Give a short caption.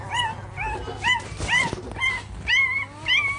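A litter of young puppies whimpering and crying, a fast, overlapping run of short high-pitched squeals.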